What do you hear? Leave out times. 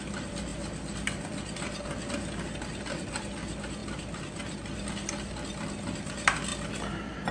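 Wire whisk beating an egg mixture in a glass bowl, the tines ticking faintly against the glass.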